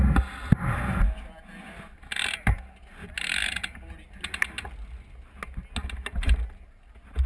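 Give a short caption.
BMX rear hub freewheel ratcheting in several bursts of rapid clicking as the bike rolls without pedalling, with a few sharp knocks.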